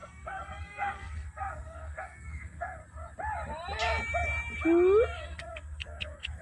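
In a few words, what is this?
meerkat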